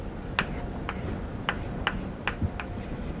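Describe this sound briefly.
Chalk writing on a blackboard: a string of faint, sharp, irregular taps and clicks as the chalk strikes and drags across the board while an equation is written.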